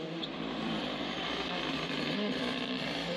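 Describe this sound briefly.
R5 rally cars, each a 1.6-litre turbocharged four-cylinder, revving hard as they accelerate through corners one after another, with tyre squeal. The engine pitch climbs in sweeps and drops at each gear change, and the sound cuts abruptly several times between passes.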